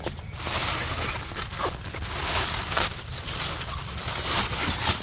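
Close, dense rustling and crinkling with a few sharp crackles, like material being crumpled or brushed right against the microphone.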